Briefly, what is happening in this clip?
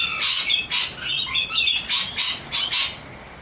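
Magpies chattering: repeated harsh, rattling runs of rapid calls, with a few shorter, more tonal notes in between.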